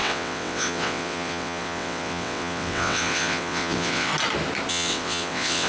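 A thin metal pin clicking and scraping against the titanium pocket clip of a Microtech Tachyon 3 knife as it is worked in to push out the clip's spring-loaded pin. There are a few light clicks at first, a busier run of small clicks in the second half, and a short scrape about four and a half seconds in.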